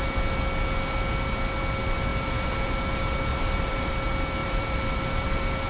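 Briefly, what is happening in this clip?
Binaural-beat track of pure sine-wave tones: several steady pitches held unchanged over a constant bed of white-noise hiss.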